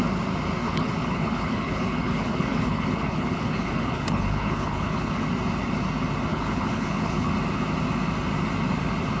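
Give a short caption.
JCB backhoe loader's diesel engine running steadily at low revs, its note shifting slightly a couple of times as the backhoe arm is worked.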